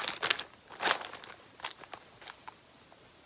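Rustling handling noise as quilt blocks and fabric pieces are taken out and sorted by hand: a few short rustles in the first second or so, then a few faint ticks, settling to room tone.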